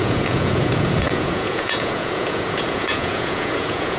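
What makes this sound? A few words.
frying bacon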